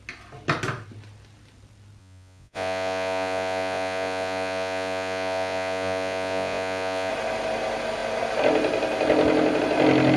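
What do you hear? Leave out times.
Optimum D180 x 300 mini lathe used for milling. A few sharp knocks come first.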